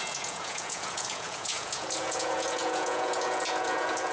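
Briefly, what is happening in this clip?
Diesel locomotive's air horn sounding a multi-note chord in a series of long blasts.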